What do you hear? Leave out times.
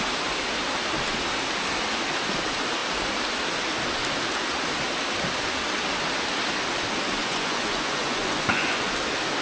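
Rocky stream rushing steadily over stones, an even wash of water noise, with a few faint ticks.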